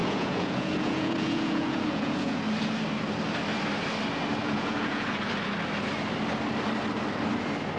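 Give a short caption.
Heavy quarry machinery running: diesel haul trucks, a front-end loader and a rock-handling plant working a rock pile.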